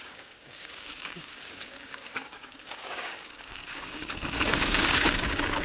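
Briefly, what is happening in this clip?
Mountain bike rolling fast down a dirt trail covered in dry leaves: tyre noise and crunching leaves, with the bike's rattles and clicks over the bumps.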